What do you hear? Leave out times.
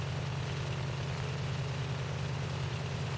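Cessna 195's Jacobs radial engine idling steadily on the ground, back running after 26 years in storage.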